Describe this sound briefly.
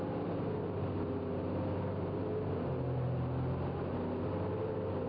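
New Flyer D40LFR transit bus under way, heard from inside.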